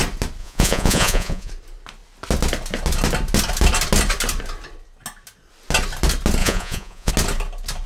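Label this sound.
heavy bag punches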